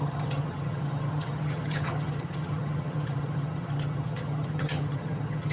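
Small metal clicks and taps of stock rocker arms and fulcrums being fitted by hand onto the cylinder head of a Ford 302 V8, the sharpest click about four and a half seconds in, over a steady low hum.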